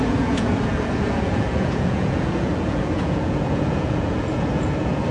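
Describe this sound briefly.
Steady low rumble and hum of a commuter train standing at the platform.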